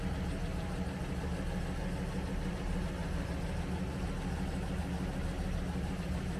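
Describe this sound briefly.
1969 Chevrolet Camaro SS's L78 396 big-block V8 idling steadily, sounding smooth.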